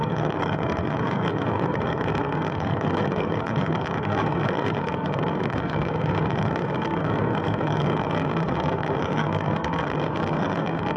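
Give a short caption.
Steady in-flight noise of a KC-135 Stratotanker heard from inside the boom operator's pod: engine drone and rushing airflow, with a few constant tones running through it.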